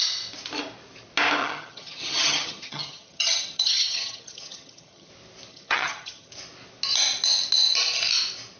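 Metal spoon scraping and clinking against a glass mixing bowl while scooping minced raw steak tartare out onto a plate: a run of irregular scrapes and clinks with short pauses between them.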